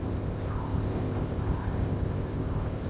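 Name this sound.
wind noise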